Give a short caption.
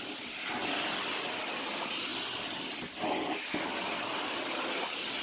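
Carpet-cleaning extraction wand pulled across carpet, its suction giving a steady, loud rushing hiss of air and water.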